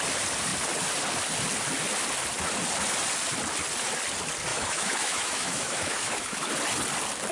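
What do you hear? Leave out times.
Horses wading through a shallow creek, their legs churning and splashing the water in a steady rush.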